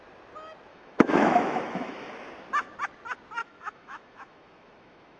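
A sharp bang followed by about a second of fading rushing noise: a blast throwing shaving cream up into a cloud. A couple of seconds later, seven short high-pitched cries in quick succession, about four a second.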